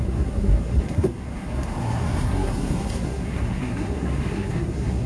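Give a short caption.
Engine and road noise heard from inside a moving car's cabin, the engine note rising and falling several times as the car slows and pulls away in traffic.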